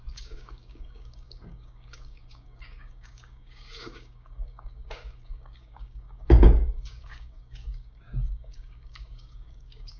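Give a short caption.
Close-up eating sounds: noodles slurped and food chewed, with small clicks of chopsticks against ceramic bowls.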